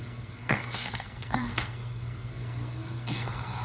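A few short rustles and clicks, as of handling, over a low steady hum.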